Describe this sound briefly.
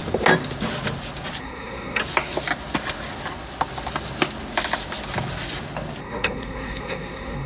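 Handling sounds of gloved hands fitting and threading a grease fitting back into the vibratory tumbler: scattered light clicks and rubbing.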